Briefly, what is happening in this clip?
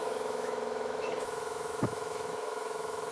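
A woodworking power tool's electric motor running at a steady hum.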